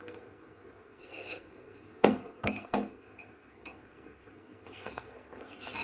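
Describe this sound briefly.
A steel spoon clinking and scraping against a steel pot while stirring thick ground-rice and milk pudding, in a scattered handful of faint knocks.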